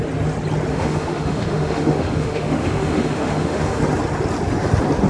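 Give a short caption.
Small sea waves washing against shoreline rocks, with wind on the microphone and a steady low engine-like hum underneath.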